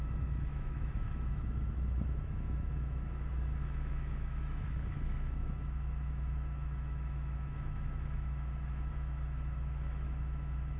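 Align T-Rex 500 electric RC helicopter heard from its own onboard camera in flight: a steady whine from the Scorpion brushless motor and drivetrain over a heavy rush of rotor and wind noise.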